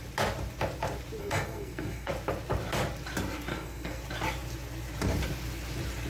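Perforated metal skimmer spoon scraping and knocking against a nonstick frying pan as ground beef and vegetables are stirred, over a soft sizzle. The knocks come in quick, irregular strokes through the first half and thin out after that.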